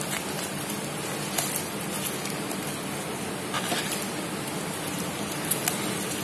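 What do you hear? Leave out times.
Rubber-gloved hands rubbing chili paste into napa cabbage leaves for kimchi: faint rustling and small wet clicks, with a few sharper clicks scattered through.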